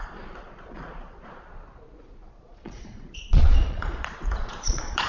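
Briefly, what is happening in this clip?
Table tennis ball clicking back and forth off the bats and the table in quick rallies.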